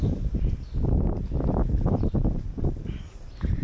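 Handling noise on a handheld camera's microphone: loud, irregular low rumbling and knocking as the camera is moved about.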